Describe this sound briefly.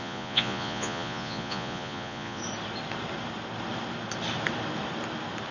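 Scattered soft taps and slaps of hands meeting during sign language, a few sharp ticks spread unevenly over a steady background hiss.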